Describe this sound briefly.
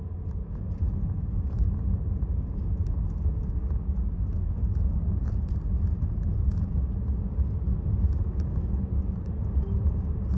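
Low, steady rumble of a car's engine and tyres heard from inside the cabin while driving.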